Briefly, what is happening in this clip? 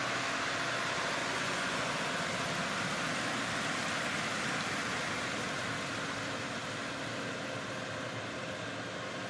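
105-horsepower rubber-tracked tractor's diesel engine running steadily under load as it drags a rotary tiller through a flooded, muddy paddy, its tracks churning the mud.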